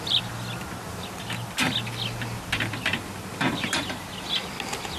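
The metal frame and wire shelf of a Darche Stowaway folding camp kitchen being folded closed: a few sharp clicks and knocks of metal parts, the loudest about two seconds in and another near four seconds in.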